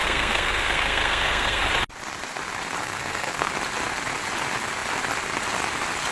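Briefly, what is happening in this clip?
Heavy rain falling steadily on a flooded road.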